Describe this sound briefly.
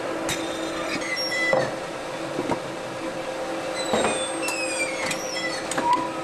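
Clay-pot forming machinery running in a ceramics factory.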